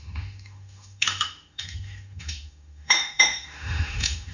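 Spoons clinking and scraping against bowls as people eat, several sharp clinks with a brief ring, the loudest a little past the middle.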